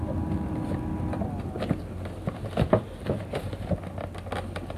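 Fingers picking and scraping at the flap of a cardboard Funko Pop box that is hard to open, a scatter of small, faint scratches and taps.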